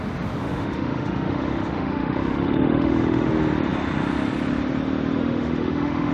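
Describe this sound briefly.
City street traffic: a steady hum of passing vehicles.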